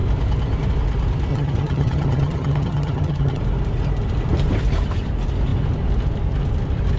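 Inside a semi truck's cab at highway speed: a steady low rumble of the engine and road noise.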